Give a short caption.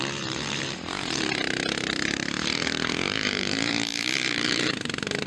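Motocross dirt bikes racing past, their engines revving up hard and falling off again and again as the riders accelerate, shift and back off over the track.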